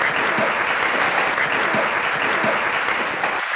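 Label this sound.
applause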